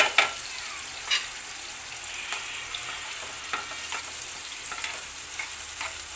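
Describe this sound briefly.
Ground pork, diced potatoes and bell peppers sizzling in a frying pan while a metal spoon stirs, clicking and scraping against the pan.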